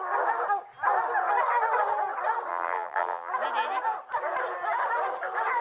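A pack of hunting hounds baying together at a treed black bear, many voices overlapping in a continuous chorus with short breaks about half a second in and again near the middle.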